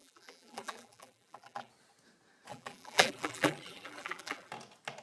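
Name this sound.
power strip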